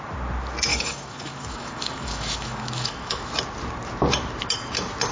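Steel wrench clicking and tapping against the jammed 12 mm nuts on an engine cylinder stud as a new stud is run in with the double-nut method. Scattered light metallic clicks, with a sharper knock about half a second in and a quick run of clicks near the end.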